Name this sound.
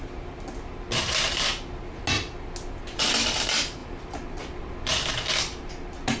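go stones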